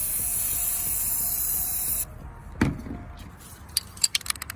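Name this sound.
spray can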